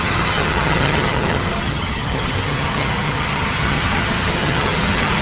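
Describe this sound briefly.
Isuzu NQR minibus's diesel engine running with tyre and road noise while the bus drives along, heard from inside the passenger cabin; the engine note shifts up and down in steps as it speeds up and slows.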